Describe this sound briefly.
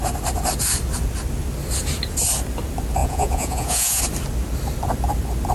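Graphite pencil scratching on drawing paper in long runs of quick, repeated short strokes as eyelashes are drawn and shaded.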